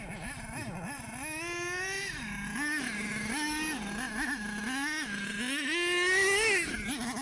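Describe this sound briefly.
OFNA LX1 RC buggy's small nitro engine revving up and down as the throttle is blipped and held.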